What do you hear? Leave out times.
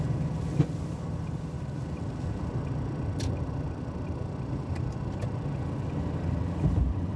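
Car driving at highway speed, heard from inside the cabin: a steady engine drone over road noise.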